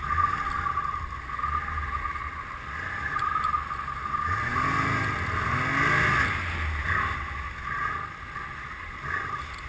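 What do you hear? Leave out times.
Snowmobile engine running as the sled is ridden through snow, its pitch rising and falling several times with the throttle.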